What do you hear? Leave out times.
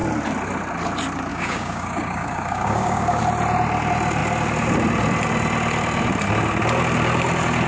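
JCB backhoe loader's diesel engine running steadily as the machine drives and turns across the field.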